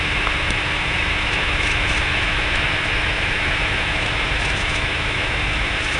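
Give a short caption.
Steady cockpit noise of an SF-25 Falke motor glider in powered cruise flight: engine and propeller drone mixed with airflow hiss, loud and unchanging.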